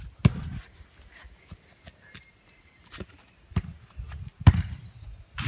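A football being touched and kicked during freestyle tricks: a handful of scattered thuds, the loudest a little under five seconds in.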